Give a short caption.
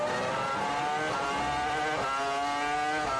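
Onboard sound of a Sauber Formula 1 car's Ferrari 3.0-litre V10 at high revs under full acceleration. The pitch climbs.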